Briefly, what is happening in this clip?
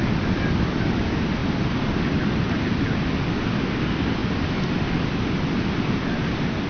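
Steady low rumble of wind buffeting the microphone mixed with breaking ocean surf.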